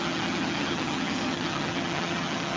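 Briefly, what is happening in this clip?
Heavy farm machinery engines running steadily during maize harvesting.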